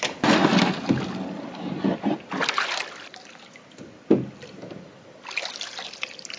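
A canoe being handled in shallow lake water: water sloshing and splashing around the hull, with gear shifting and knocking inside it in irregular bursts and one sharp knock about halfway through.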